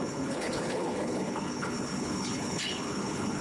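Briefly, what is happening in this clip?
Helical wedge rolling mill running as it forms red-hot ball pins.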